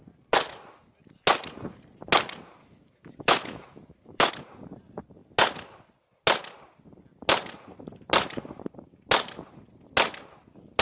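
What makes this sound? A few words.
pistol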